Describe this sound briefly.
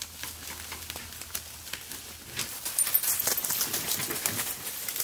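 Footsteps and a loaded gear sled crunching and rustling through dry fallen leaves, an irregular run of crackles and rustles.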